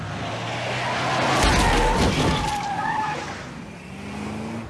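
Box truck speeding off, its engine revving and tyres squealing on the asphalt; the engine note climbs near the end.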